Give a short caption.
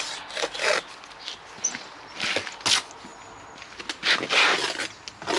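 Steel trowel and concrete blocks being worked: irregular sharp knocks and scrapes as mortar is spread and blocks are tapped down into place.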